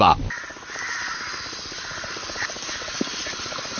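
A man's voice ends about half a second in, then a steady hiss of location ambience.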